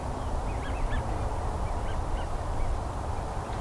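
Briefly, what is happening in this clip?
Ducks calling on a marsh: scattered short calls.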